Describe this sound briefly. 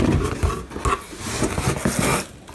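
Cardboard shipping box being handled and its flaps pulled open: scattered knocks and rustling of cardboard.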